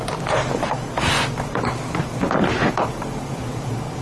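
Scattered light clicks and knocks with a short rustle a little over a second in, and the loudest knocks clustered about two and a half to three seconds in.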